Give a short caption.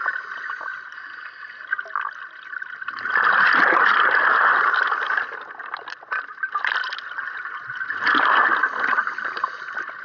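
A scuba diver's exhaled breath leaving the regulator as a rush of bubbles underwater.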